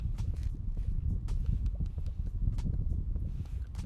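Steady low wind rumble on the microphone, with irregular light clicks and rustles from the angler handling his spinning rod and reel.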